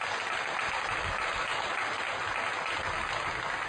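A church congregation applauding: many hands clapping in a dense, steady patter that eases off slightly toward the end.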